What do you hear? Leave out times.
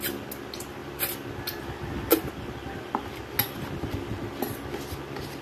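Eating instant cup noodles.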